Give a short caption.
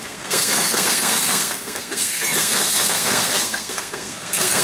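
Steel wheels of CSX hopper cars banging over a railroad diamond crossing.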